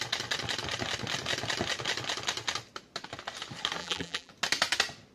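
A small whisk rattling quickly against the sides of a plastic measuring cup as a little soap batter is whisked, a fast run of clicks that slows about two and a half seconds in and stops shortly before the end.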